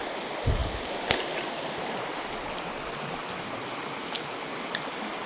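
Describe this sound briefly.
River water flowing steadily, an even rushing sound.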